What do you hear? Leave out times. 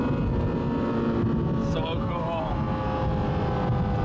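Lexus LFA's 4.8-litre V10, heard from inside the cabin, revving up through a gear under acceleration.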